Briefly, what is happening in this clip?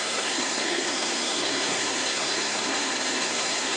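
Shopsmith bandsaw and its dust collector running steadily with no wood being cut, a loud, even machine noise.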